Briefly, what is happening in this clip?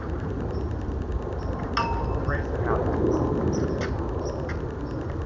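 Lug-sail rigging on a small sailing skiff being hoisted.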